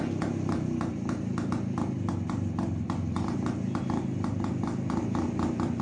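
Rajdoot 175's single-cylinder two-stroke engine running steadily through a modified double-barrel silencer with its baffle and dB killer fitted. The note is soft, bassy and muffled, with a sharp crackle about four times a second.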